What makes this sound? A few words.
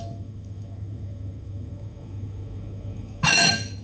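tableware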